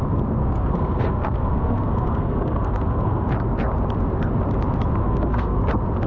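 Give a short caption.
Car driving on a rainy road: a steady low rumble of engine and tyres, with scattered sharp ticks of raindrops hitting the car.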